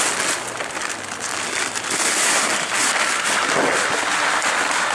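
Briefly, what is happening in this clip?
Plastic bag of garden soil rustling and crinkling as it is lifted and tipped, with damp soil sliding out into a plastic sandbox in irregular surges.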